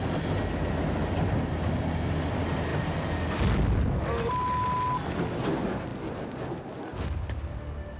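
Heavy rock truck's diesel engine running with a deep, steady rumble. About three and a half seconds in comes a sudden deep boom, then a half-second one-tone bleep, and another sudden burst about seven seconds in.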